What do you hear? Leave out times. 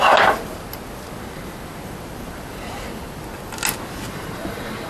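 Small clicks and light knocks from handling tools and parts of an opened external hard drive.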